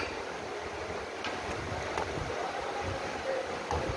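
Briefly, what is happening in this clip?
Irregular metal clinks and taps as a turned steel ring and a metal bar are handled in a lathe's four-jaw chuck.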